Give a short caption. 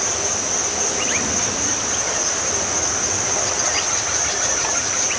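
Steady high-pitched insect drone.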